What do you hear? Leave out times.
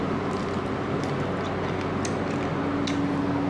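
Eating by hand at a table.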